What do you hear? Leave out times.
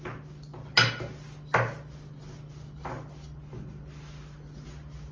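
A long thin wooden rolling pin (oklava) rolling out soft yeast dough on a floured tabletop: a soft rubbing roll.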